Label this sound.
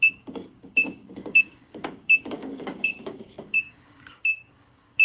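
circuit breaker finder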